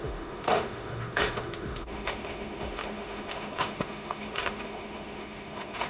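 Cardboard shipping box being handled and its flaps pulled open: a few sharp clicks and knocks, the loudest about half a second in, over quiet rustling.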